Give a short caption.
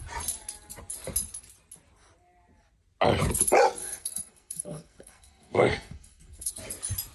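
Dogs barking and yipping in short bursts while playing.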